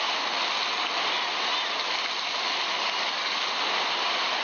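Water jets of a floor fountain spraying up through the paving grates and splashing down onto wet stone: a steady hiss of falling water.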